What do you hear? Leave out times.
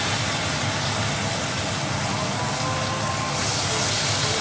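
Spicy Italian sausage sizzling steadily in hot oil in a pan.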